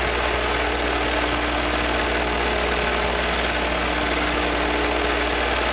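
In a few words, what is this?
film projector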